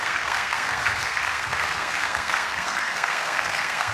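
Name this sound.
applause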